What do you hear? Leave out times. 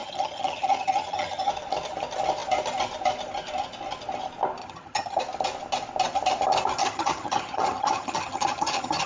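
Stainless-steel balloon whisk beating eggs in a glass bowl: fast, even strokes of wire clinking against the glass and swishing through the liquid.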